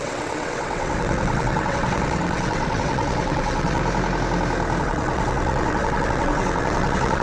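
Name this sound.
truck engine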